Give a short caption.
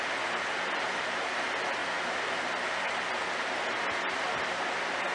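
Steady rushing, splashing water noise from the aquarium's filtration, with a faint low hum under it.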